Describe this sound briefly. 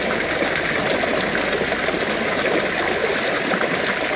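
Water running at a garden pond: a steady, even trickling flow that does not change.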